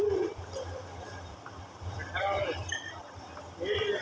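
Short vocal calls from badminton players during play, three brief shouts spread across the moment, in a large echoing indoor hall.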